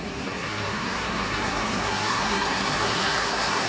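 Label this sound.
diesel multiple unit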